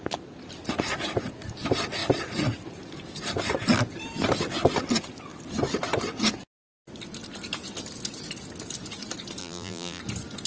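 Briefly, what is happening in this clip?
A knife slicing raw chicken on a tree-stump chopping block.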